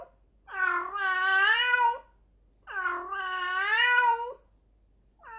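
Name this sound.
cat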